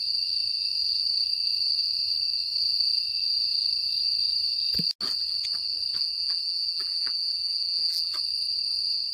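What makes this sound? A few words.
insects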